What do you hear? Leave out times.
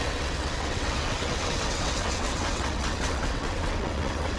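Long freight train of empty open-top garbage container cars rolling past: a steady, unbroken noise of steel wheels on rail, heaviest in the low end.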